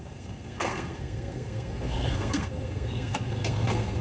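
Metal spatula tapping and scraping on a dosa griddle, a handful of sharp clicks spread through the few seconds, over a steady low rumble.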